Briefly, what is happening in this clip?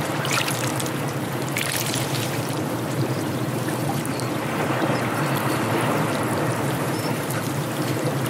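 Sea water washing and trickling among shore rocks and rock pools, a faint steady wash with a few brief splashes.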